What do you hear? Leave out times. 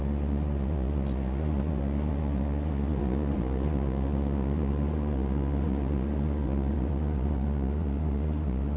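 Scania truck's diesel engine running steadily under way, a low even drone heard from inside the cab, mixed with tyre and road noise.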